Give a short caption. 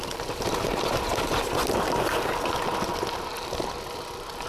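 Bicycle rolling on a gravel track.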